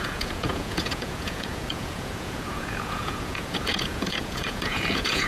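Light clicks, taps and rustling from handling gear and a towel in a plastic fishing kayak, with a sharper knock about three and a half seconds in followed by a quick run of taps.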